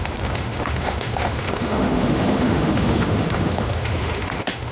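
Dry-rot wood burning in a stump fire, crackling with scattered irregular pops over a low steady background.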